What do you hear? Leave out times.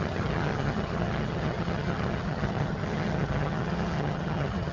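Motorbike engine running at a steady cruise, with wind and road noise from the moving bike.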